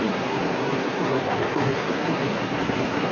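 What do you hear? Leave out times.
Steady rushing of a flowing river.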